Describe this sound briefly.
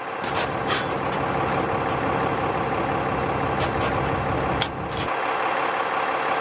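Heavy diesel engine running steadily, its deeper rumble rising and dropping back a few times as the load changes. A couple of sharp metallic clanks stand out over it.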